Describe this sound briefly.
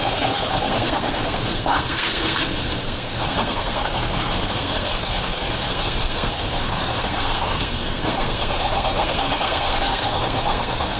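Graphite pencil scratching on paper in continuous shading strokes, faint, with a few short louder scrapes.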